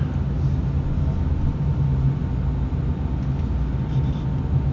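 Steady low background rumble, with a few faint clicks from handling an arrow and a slip of paper.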